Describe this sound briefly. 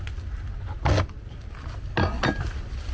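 Irregular knocks, clicks and light scrapes of food being handled during preparation, about a dozen over the stretch.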